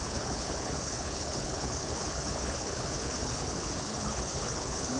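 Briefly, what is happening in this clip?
Steady, high-pitched shrilling of an insect chorus over a constant background hiss.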